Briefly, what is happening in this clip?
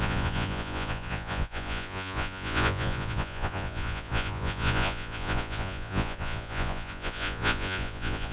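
Wind buffeting the microphone over the steady road noise of a moving vehicle.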